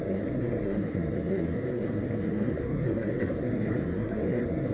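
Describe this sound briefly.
Loud, steady rush of wind over the microphone mixed with road noise from a moving vehicle, with a faint steady high whine.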